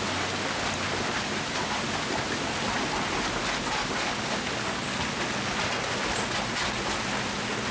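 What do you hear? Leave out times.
Freezing rain falling steadily on ice-coated trees and a deck, an even hiss.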